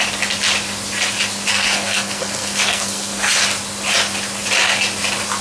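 Small plastic chess pieces being set down on a chessboard: a string of light, irregular clicks and taps.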